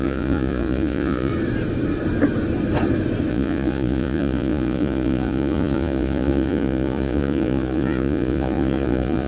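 A steady low drone runs on without a break, with one sharp click about two and a half seconds in.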